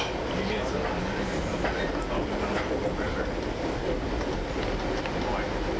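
Steady running noise of the Amtrak Capitol Limited passenger train rolling along the track, heard from inside the passenger car, with occasional light clicks.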